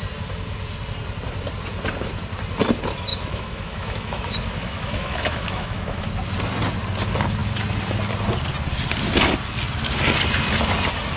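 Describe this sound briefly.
Jeep Wrangler JK on 35-inch tyres crawling up a steep rock climb: its V6 engine running at low revs under load, with tyres crunching over loose rock and sharp knocks from rocks now and then.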